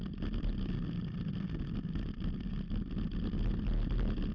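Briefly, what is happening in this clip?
Loud steady rush of wind buffeting the microphone of a camera on a dog-drawn rig moving fast along a dirt trail, with the rumble of its wheels rolling over the ground.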